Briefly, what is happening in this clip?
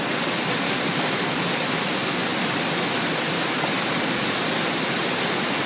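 Whitewater rushing and churning over rocks in a stream.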